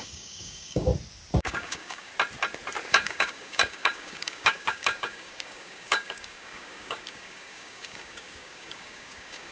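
Two low thumps, then a run of irregular light clicks, about a dozen over five seconds, thinning out and stopping.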